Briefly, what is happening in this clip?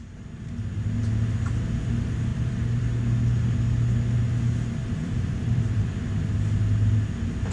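Steady low rumble and hum of a Boeing 787-9's cabin, heard from a window seat while the airliner stands on the apron.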